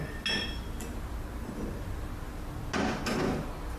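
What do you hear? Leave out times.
Steel parts clinking and knocking as the output shaft of an RE7R01A 7-speed automatic transmission is slid out of the case and laid down with its park gear on a metal workbench.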